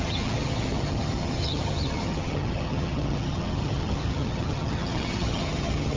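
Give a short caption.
Steady low rumble of wind buffeting the microphone, with road noise, while riding a bicycle.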